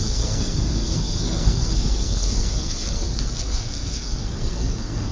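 Steady high-pitched drone of a cicada chorus, with a low rumble of traffic beneath.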